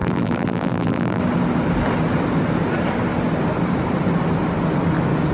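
Steady outdoor background noise: an even rumble and hiss with a low steady hum, of the kind that distant road traffic makes.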